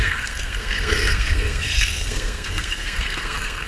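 Kayak paddle blades dipping and pulling through the river water in a few soft splashes, over the steady wash of water along the hull and a low rumble on the camera microphone.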